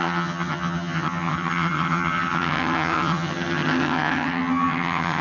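Drift car sliding sideways with its tyres squealing, the engine's pitch rising and falling with the throttle.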